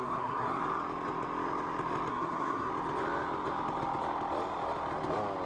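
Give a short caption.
Two-stroke 250 cc dirt bikes: a Yamaha YZ250 idling steadily close by.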